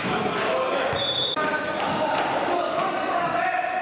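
Indoor mini-football match in a gym hall: the ball bouncing and being kicked, with players calling out, all echoing in the large room.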